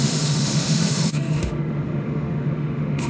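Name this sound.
fruit handling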